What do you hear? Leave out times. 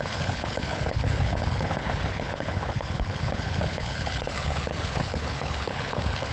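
Fireworks finale: a dense, continuous crackling of many small pops running together like heavy rain.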